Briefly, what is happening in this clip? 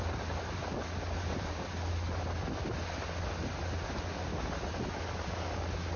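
Motorboat under way: a steady low engine drone with wind buffeting the microphone and water rushing past the hull.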